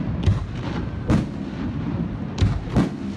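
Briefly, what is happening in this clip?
Aerial fireworks display.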